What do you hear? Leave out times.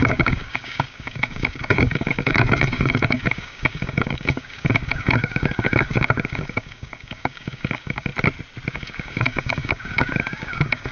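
Mountain bike rattling and clattering as it rides fast over a rough dirt forest trail, with tyre noise and irregular knocks from the bike over bumps. A few sharper knocks stand out.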